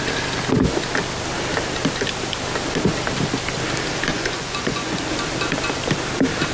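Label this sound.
clicks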